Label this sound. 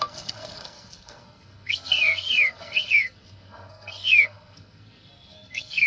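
pigeon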